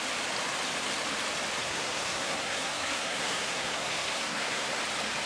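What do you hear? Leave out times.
Brook water rushing over rocks and a small cascade.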